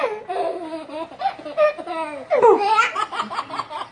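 A baby belly-laughing in a string of short, high-pitched bursts, loudest about two and a half seconds in.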